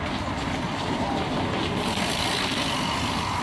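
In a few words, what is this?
ambient noise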